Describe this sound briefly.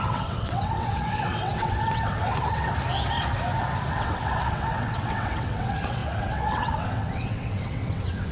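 Birds calling in the surrounding trees.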